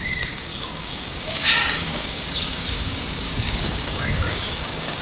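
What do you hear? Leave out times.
Coiled boerewors sausage sizzling on the grate of a kettle barbecue over hot coals, a steady hiss.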